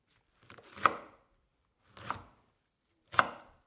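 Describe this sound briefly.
Chef's knife slicing leek into half rings on a wooden cutting board.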